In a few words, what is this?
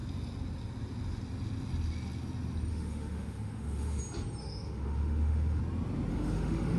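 garbage truck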